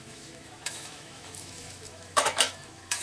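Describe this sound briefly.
Metal spatula or press scraping and clanking on an oiled hotteok griddle over a steady frying sizzle.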